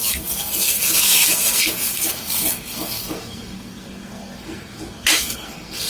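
Bubble-wrap plastic packaging crinkling and rustling as it is handled for a few seconds, then two sharp crackles about a second apart near the end.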